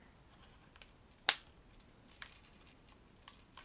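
Small clicks of a Sony A6000 mirrorless camera body being handled while a part is fitted onto it: one sharp click about one and a half seconds in, then a few fainter clicks.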